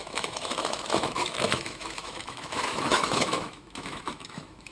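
Aluminium foil crinkling and rustling in irregular crackles as hands pull it back from a cake tin and turn the cake out onto a wire rack. The crackling goes quieter in the last second or so.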